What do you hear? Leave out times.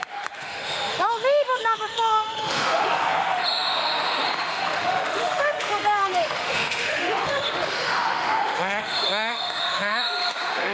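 A basketball bouncing on a hardwood gym floor.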